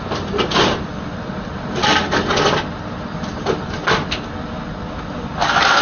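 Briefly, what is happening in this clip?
Scrap computer motherboards clattering and knocking against each other as they are pulled out of a woven plastic sack and handled, with the sack rustling. Irregular knocks, scrapes and a few sharp clacks.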